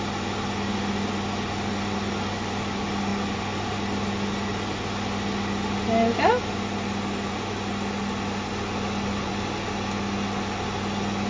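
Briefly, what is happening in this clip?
Steady hiss of a small handheld gas torch flame heating a crucible of silver, over the constant hum of a small benchtop fume extractor fan.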